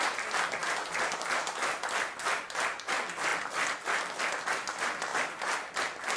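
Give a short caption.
Audience applauding steadily.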